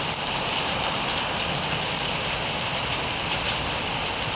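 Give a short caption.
Heavy rain falling steadily.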